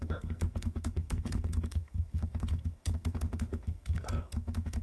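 Computer keyboard keys pressed in rapid, repeated taps, a dense run of quick clicks, over a low steady hum.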